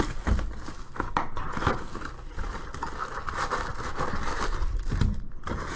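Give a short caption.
Cardboard trading-card box being opened and its wrapped card packs handled, with irregular crinkling and rustling.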